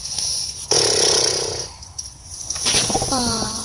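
A young child's voice imitating a tractor engine being cranked over: a raspy, rattling buzz about a second in, then a falling whine near the end. The pretend engine does not catch.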